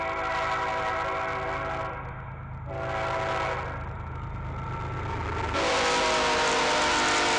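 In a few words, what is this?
train horn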